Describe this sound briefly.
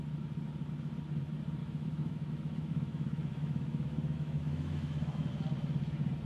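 Rally car engine running at idle.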